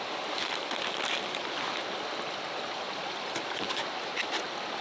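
Kitchen knife cutting a lime on a plastic cutting board: a quick cluster of small clicks and taps about half a second in, then a few single ticks, over a faint steady hiss.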